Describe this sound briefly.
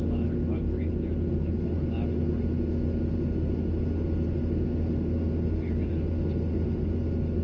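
Steady cabin drone of a Boeing 737-800 in flight: the CFM56 jet engines and airflow make a constant roar with a low hum and a few steady tones, level throughout. Faint voices of other passengers come and go under it.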